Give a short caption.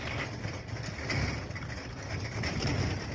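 Steady rumble of a moving ride along a forest road, with scattered knocks and indistinct voices.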